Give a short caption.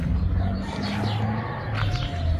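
Small birds chirping now and then, short high calls scattered through, over a low steady hum.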